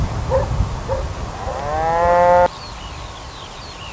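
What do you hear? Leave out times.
Cattle mooing.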